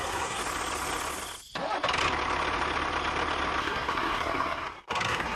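Tractor engine running steadily, cutting out briefly twice, about one and a half seconds in and again about five seconds in.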